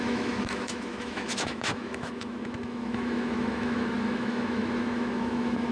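Old ceiling-mounted exhaust fan running with a steady motor hum. A few sharp clicks come in the first two seconds.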